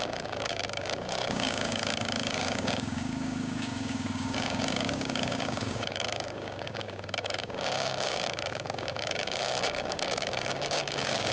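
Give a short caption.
Yamaha Rhino side-by-side's engine working up a rocky trail climb, the revs rising and falling with the throttle.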